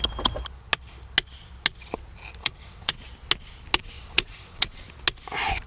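A hand hammer or pick striking rock again and again, about ten blows at roughly two a second, each with a short high metallic ring, as rock is chipped away to free quartz crystals.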